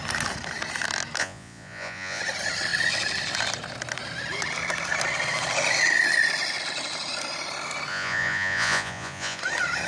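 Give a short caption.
Small electric motor of a Radio Shack toy remote-control car whining as it drives over dirt, the whine rising and falling in pitch as it speeds up and slows, with scattered clicks and knocks.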